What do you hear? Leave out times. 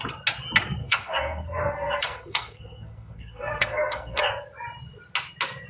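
Ratchet and torque wrench clicking on the cylinder head bolts of a Toyota Corolla engine as they are tightened down.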